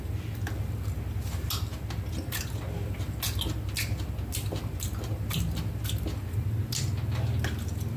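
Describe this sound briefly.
Oil in a frying pan crackling and popping around frying eggs, with irregular sharp pops over a steady low hum.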